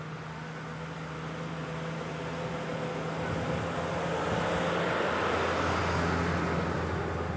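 A motor vehicle's engine passing by: a steady low hum whose pitch drops partway through, with the noise growing to its loudest about four and a half to five and a half seconds in and then easing off.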